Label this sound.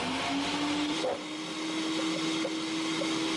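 blender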